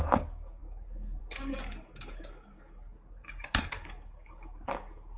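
Scattered clicks and knocks of a multimeter and tools being picked up and handled on a workbench, with one sharp click a little under four seconds in.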